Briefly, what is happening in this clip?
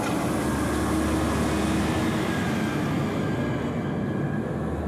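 McNeilus Meridian front-loader garbage truck on a Peterbilt 320 chassis running loud and steady.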